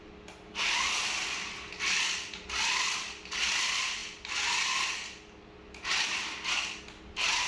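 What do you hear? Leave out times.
Toy remote-control stunt car with mecanum-style wheels.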